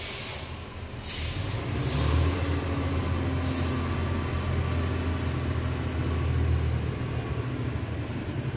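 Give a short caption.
Scania R tractor unit's diesel engine idling, heard from inside the cab as a steady low hum.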